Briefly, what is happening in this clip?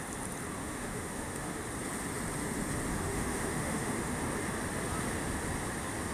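Small waves of the sea washing in over rocks and sand at the shoreline: a steady rush of surf with water swirling close by.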